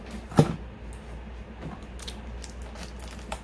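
Cardboard Funko Pop boxes being pulled out of a shipping box and handled: a sharp knock just under half a second in, then faint scattered clicks and rustles.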